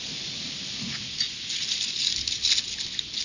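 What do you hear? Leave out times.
Hands mixing raw chicken pieces with spice powders in a clay pot.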